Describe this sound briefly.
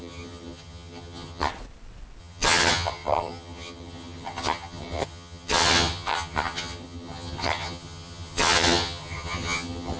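Diana 48 side-lever spring-piston air rifle firing pellets through a chronograph.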